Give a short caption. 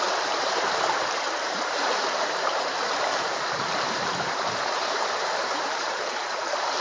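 A steady, even rushing hiss that does not change throughout.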